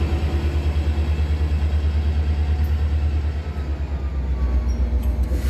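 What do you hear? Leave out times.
EMD diesel-electric freight locomotive running close by, a loud, deep, pulsing engine rumble with tones above it that slowly rise and fall.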